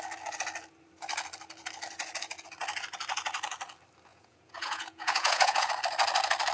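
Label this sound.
rustling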